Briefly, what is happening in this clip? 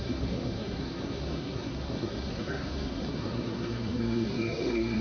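Hydraulic scrap-metal baler running.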